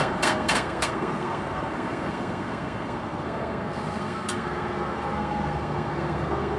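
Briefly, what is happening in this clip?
Cordless screw gun driving screws through steel eave trim.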